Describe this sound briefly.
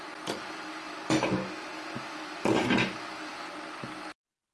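Glass pot lid knocking against a steel cooking pan.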